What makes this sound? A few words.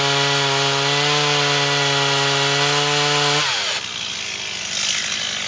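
chainsaw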